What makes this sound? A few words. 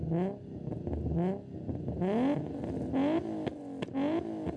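car engine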